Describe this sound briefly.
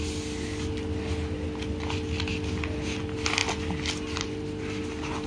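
A sheet of paper being folded accordion-style and creased by hand.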